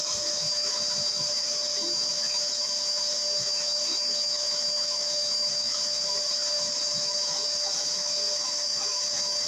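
Wet vacuum cleaner running steadily with its upholstery nozzle pressed on a fabric sofa cushion: a constant motor whine over the hiss of suction.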